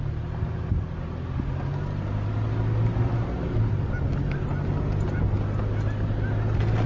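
A vehicle driving, its engine and road noise giving a steady low hum heard from inside the cab, growing louder about half a second in as it picks up speed.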